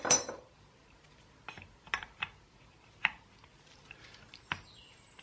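Clinks and clicks of a Kärcher K4 pressure washer's metal pump head being handled and fitted back onto the motor housing: a short burst of clatter at the start, then a few single light clicks.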